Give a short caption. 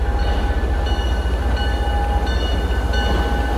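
MBTA commuter train's diesel locomotives approaching through the rail yard.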